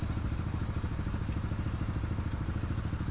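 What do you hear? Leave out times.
Small engine of a homemade vehicle idling steadily, with a fast, even putter.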